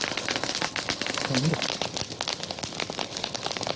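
Field sound of dense, irregular crackling and clicking, with a person's voice heard faintly and briefly about one and a half seconds in.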